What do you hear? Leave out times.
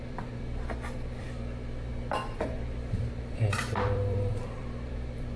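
Kitchen prep clatter: a handful of scattered knocks and clinks as a chef's knife, a glass bowl and a cutting board are handled on the counter.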